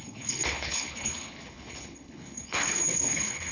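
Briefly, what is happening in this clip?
Kittens running and pouncing on a tiled floor: soft footfalls with about four louder thumps spread through.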